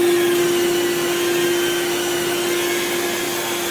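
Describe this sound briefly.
Carpet extractor's vacuum running steadily as the cleaning wand is worked over carpet.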